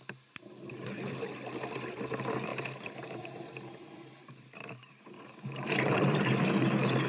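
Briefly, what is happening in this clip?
Scuba diver breathing underwater through a regulator.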